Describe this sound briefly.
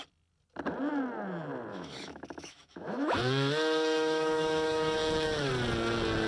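Brushless electric motor (NTM 4248, 650kv) turning an 11x8 propeller on an RC model plane, heard from the plane's own camera.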